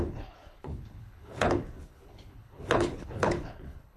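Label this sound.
sledgehammer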